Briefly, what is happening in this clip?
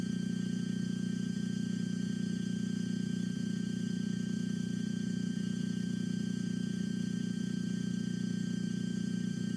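A steady low electrical hum with faint hiss, unchanging throughout and with no room sounds on top: the noise of the audio line while the microphone is switched off.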